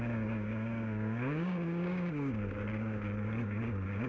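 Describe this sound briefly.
Motocross bike engine running hard under load, its pitch climbing and dropping as the throttle is worked.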